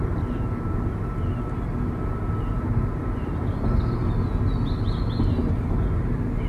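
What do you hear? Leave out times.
Steady low rumble of a car's engine and tyres on the road, heard from inside the cabin while driving, with a faint steady hum and small high chirps now and then.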